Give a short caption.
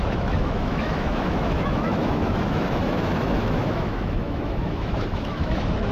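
Baltic Sea surf washing onto a sandy beach: a steady rush of breaking waves that swells and eases. Wind buffets the microphone.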